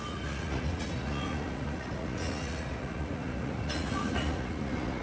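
Covered hopper cars being shoved slowly through a road crossing: a steady rumble of steel wheels on the rail, with faint high wheel squeal.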